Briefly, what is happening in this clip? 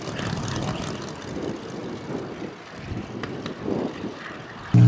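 Spitfire's Rolls-Royce Merlin V12 engine throttled back on landing.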